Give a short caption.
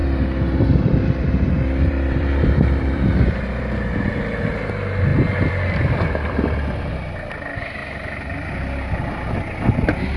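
Toyota Hilux Mk3 pickup's engine running at low revs while crawling off-road, its pitch stepping up and down a few times with the throttle.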